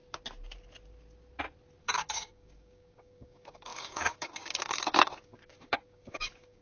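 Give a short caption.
Ground spice being poured and scraped from glass bowls through a plastic funnel into glass spice jars, in a series of short rustling bursts, with small clinks and knocks of glass jars and lids between them.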